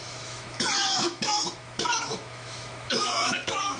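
A man coughing and clearing his throat in short bursts, about a second in and again around three seconds in, over a steady low hum.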